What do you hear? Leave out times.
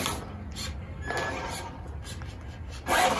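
Electric RC car's motor and drivetrain whining through short bursts of throttle, about eight, the pitch rising and falling with each.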